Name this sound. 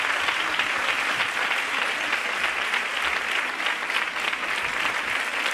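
crowd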